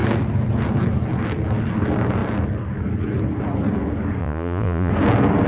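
Boeing F/A-18 Super Hornet jet passing overhead, its twin engines making loud jet noise with a crackle. The sound eases off in the middle and swells again near the end.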